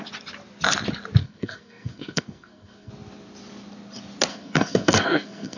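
Irregular sharp knocks and clicks of things being handled, a few spaced out about half a second in and a quick run of four or five near the end, over a faint steady hum.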